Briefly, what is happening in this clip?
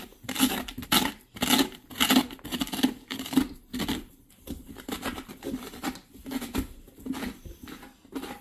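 Pumpkin rind being cut with a small hand-held carving blade worked up and down in short rhythmic strokes. The strokes are sparse early on, pause briefly.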